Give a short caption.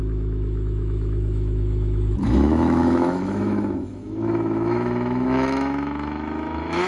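V6 engine exhaust, idling steadily.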